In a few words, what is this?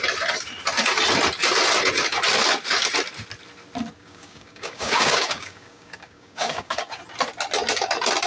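paper bag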